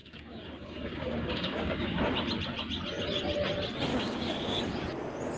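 Budgerigar chattering: a run of rapid, high chirps and warbles that starts about a second in and stops about four and a half seconds in.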